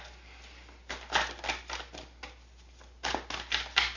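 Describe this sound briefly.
A tarot deck being shuffled by hand.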